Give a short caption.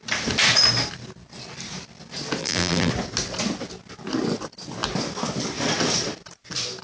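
Handling noises at a table: rustling and small clicks from fingers working a small piece of material.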